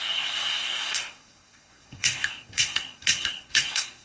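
Dremel VersaTip butane soldering iron: a steady gas hiss cut off with a click just under a second in, then the new piezo igniter snapped four times, each press a quick double click about half a second apart.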